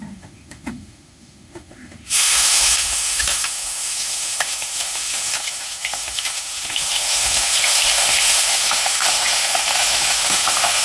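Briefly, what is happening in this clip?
Koi fish (climbing perch) frying in hot mustard oil in a karahi.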